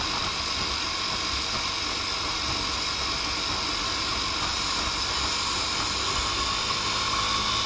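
A Lance Havana Classic 125 scooter under way: steady wind rush over the handlebar-mounted camera, with the small engine's drone underneath. It grows a little louder over the last couple of seconds.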